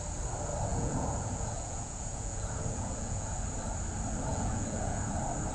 Paulding Ave, Northvale, NJ, USA - Neighborhood Ambience
This is a recording of the general ambience surrounding the neighborhood, as captured from a house on Paulding Avenue. Insects are heard throughout the recording, along with the occasional car, planes passing overhead, and the droning of a leaf blower in the background.
[Tascam Dr-100mkiii w/ Primo EM-272 omni mics]